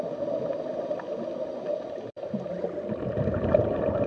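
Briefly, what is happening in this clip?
Underwater ambience: a steady, muffled rushing and gurgling of water.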